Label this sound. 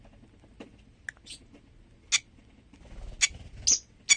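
lovebird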